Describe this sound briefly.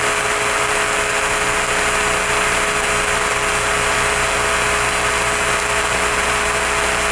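Steady electrical hum with several held tones over a background of hiss, unchanging throughout. It is the noise of an empty audio channel with no voice on it.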